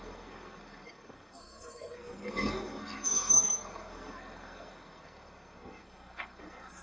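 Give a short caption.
Backhoe loader's diesel engine running while its front bucket tips rock and dirt into a steel dump-truck bed.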